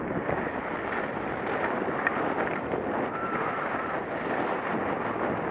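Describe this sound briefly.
Steady rush of wind on a helmet-mounted action camera's microphone, mixed with skis sliding and scraping over groomed snow during a downhill run.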